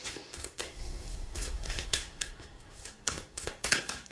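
Tarot deck being shuffled by hand: a run of quick, irregular card clicks and rustles.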